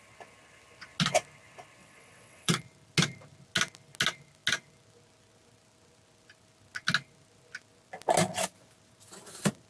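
Keys being pressed one at a time on an Apple II computer keyboard: about nine separate clacks at uneven spacing, with a pause of about two seconds midway, over a faint steady hum.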